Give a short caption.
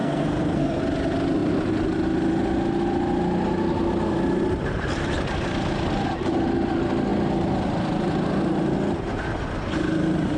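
Birel N35 go-kart's engine running under the rider.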